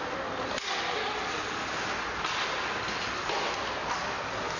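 Ice hockey game sounds: a steady hiss of play and arena noise, with a sharp crack about a second in and fainter knocks later.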